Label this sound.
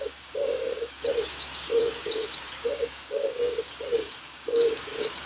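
pigeon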